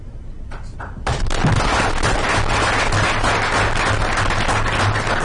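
Audience applauding: a few scattered claps, then full clapping breaks out about a second in and holds steady.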